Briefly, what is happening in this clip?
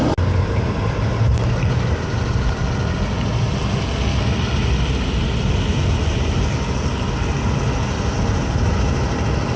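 Diesel engine of a Labrie Expert 2000 garbage truck on an International chassis running steadily as it works along the street.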